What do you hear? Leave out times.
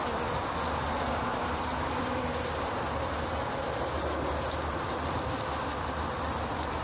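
Several honeybees buzzing steadily as they fly around and forage on an open artichoke flower, their hums overlapping.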